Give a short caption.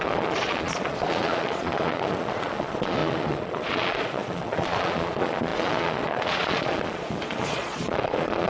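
Fireworks and firecrackers going off continuously: a dense crackle packed with sharp bangs and pops.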